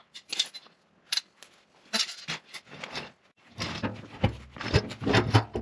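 A cordless cut-off grinder's high whine stops at the very start, followed by scattered clinks of steel chain links. From about three and a half seconds in, a steel drum dolly on casters clatters as it is pushed across concrete with its grounding drag chain, and the steel barrel is set down on it with knocks and thuds.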